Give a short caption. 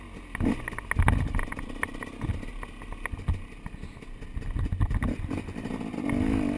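KTM 250 SX two-stroke motocross bike heard from its onboard camera.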